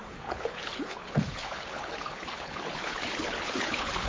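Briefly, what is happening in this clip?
Brook water running over a riffle around an open canoe, a steady rush scattered with small gurgles and splashes.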